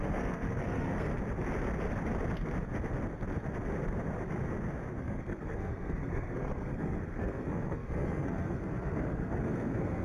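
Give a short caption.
Steady rushing wind noise on the microphone of a bike-mounted camera while riding a mountain bike along a tarmac lane.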